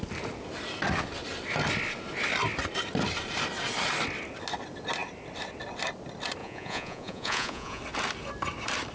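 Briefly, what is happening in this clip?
Split wooden shingles knocking and clattering against one another as they are handled.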